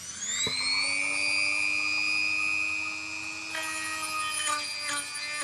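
Handheld rotary tool with a cutoff wheel, its motor speeding up to a steady high-pitched whine. About four seconds in, a gritty, rattling grind joins as the cutoff wheel bites into the soft metal cover of the transmission control unit.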